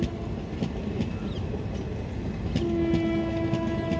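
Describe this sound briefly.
Loaded goods wagons of a parcel train rolling slowly past: a steady rumble with wheels clicking over the rail joints.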